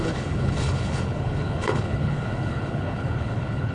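A single sharp knock about two seconds in, over a steady low background rumble.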